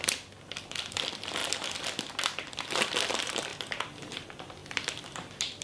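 Plastic bag of lettuce crinkling and crackling as it is pressed and squeezed to push the air out before it is sealed.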